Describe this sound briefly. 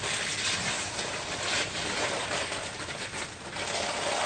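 Shiny PVC dress rustling and crinkling in several short bursts as it is handled and shifted.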